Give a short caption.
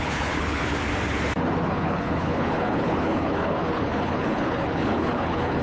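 Steady machinery roar on board a ship, with no voices.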